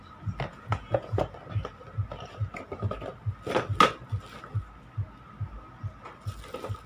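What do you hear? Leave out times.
Hands handling plastic wrapping and a cardboard box.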